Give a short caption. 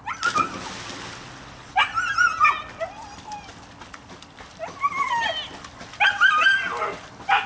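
Dog yipping and whining in short, high-pitched calls, over and over.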